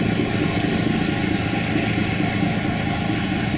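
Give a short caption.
Diesel locomotive engines idling: a steady, even engine hum with a fine throbbing pulse that does not change.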